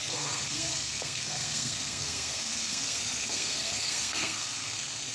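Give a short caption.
Chicken and chopped tomatoes sizzling in oil in a frying pan while a spatula stirs them, with a few sharp clicks of the spatula against the pan.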